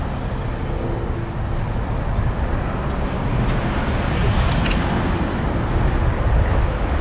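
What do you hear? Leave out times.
City street traffic heard from a moving bicycle.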